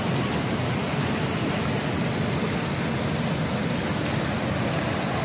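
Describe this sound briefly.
Steady, even rush of water with no distinct events.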